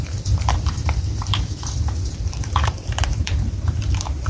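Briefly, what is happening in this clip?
Vervet monkeys crunching and chewing birdseed at close range, with scattered small clicks and crackles as seeds are picked up and bitten.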